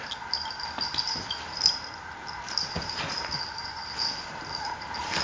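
A cat and a dog scuffling on a bed: paws and bodies rustling the bedding, with scattered soft thumps and two sharper knocks, about one and a half seconds in and near the end. A steady, faint high-pitched whine runs underneath.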